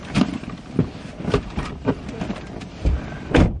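Knocks and bumps of a handbag being swung about and set down inside a car's cabin: several separate knocks, with the loudest thump about three and a half seconds in.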